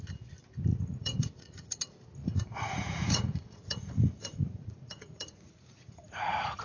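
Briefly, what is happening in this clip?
Socket ratchet wrench clicking in runs as the bolts holding a go-kart's rear-axle sprocket to its hub are tightened, with knocks and clinks of the metal parts being handled.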